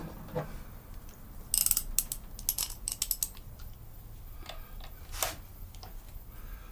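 Socket ratchet wrench clicking in quick runs, about one and a half seconds in and again about four and a half seconds in, with light clinks of metal tools being handled.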